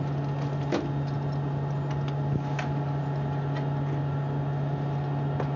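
Steady hum and whir of the International Space Station's cabin fans and equipment, with a constant low drone under an even hiss and a couple of light clicks.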